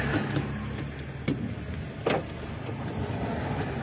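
A car engine running steadily, with road traffic. Sharp knocks cut through it about half a second in, again at about a second and a half (the loudest), and just after two seconds.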